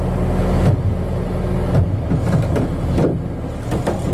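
Excavator's diesel engine running steadily, with several sharp knocks and clanks over it.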